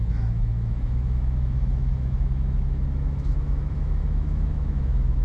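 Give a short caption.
Car engine and road noise heard from inside the cabin while driving, a steady low rumble whose engine note slowly rises and falls several times as the car speeds up and eases off.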